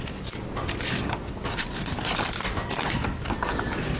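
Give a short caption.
Paper rustling and crinkling as a paper disc is handled and pressed down, with scattered sharp taps and clicks of wooden pieces on a wooden board.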